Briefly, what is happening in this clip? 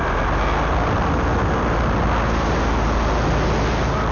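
Paramotor engine and propeller running steadily in flight, loud.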